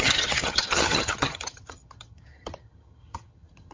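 Clear plastic packaging bag crinkling for about the first two seconds as a toy part is drawn out of it, then scattered light clicks and taps of a hard plastic toy shelf being handled.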